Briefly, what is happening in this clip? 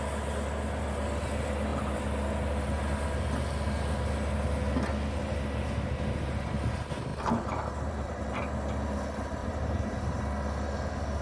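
Hitachi hydraulic excavator's diesel engine running steadily as it digs and moves soil, with a few short knocks and clunks.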